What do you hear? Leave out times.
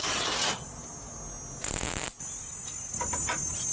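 Workshop machinery.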